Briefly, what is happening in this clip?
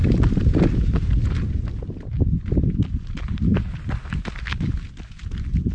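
Running footsteps on an asphalt road, a quick, steady patter of footfalls under a heavy rumble of wind buffeting the microphone.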